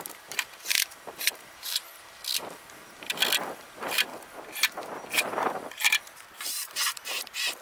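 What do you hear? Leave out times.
Irregular clicks, taps and a few heavier knocks of hand work on an aluminium storm door frame as its mounting screws go in.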